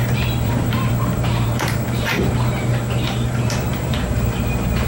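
A rotary tool's collet and nose handled by hand: a scatter of small sharp clicks and taps, the loudest a couple of seconds in, over a faint steady low hum.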